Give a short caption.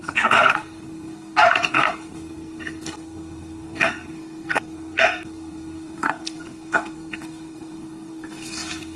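Ingredients clattering into the plastic bowl of an electric mini food chopper and the lid knocking into place.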